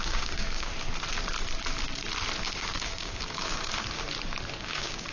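A Heath toffee bar's wrapper crinkling and crackling in irregular bursts as gloved hands crush the candy inside it and shake the pieces out.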